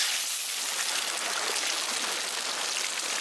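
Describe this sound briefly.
Mountain stream running steadily over rocks, a continuous rushing.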